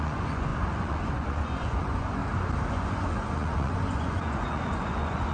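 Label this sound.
paper wrapping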